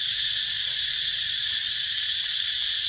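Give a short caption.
Dense, steady, high-pitched insect chorus with no breaks or rhythm.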